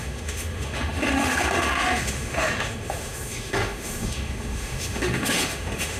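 Clatter of objects being handled, loudest about a second in, then a sharp knock near the middle and another near the end.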